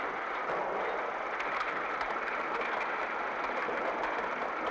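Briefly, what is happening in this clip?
Steady mechanical clatter of workshop machinery with faint scattered clicks, heard through the muffled, narrow sound of an old film soundtrack.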